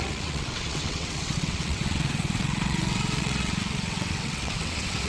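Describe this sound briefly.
Engine of a heavy road-building machine such as a motor grader running with a low rumble.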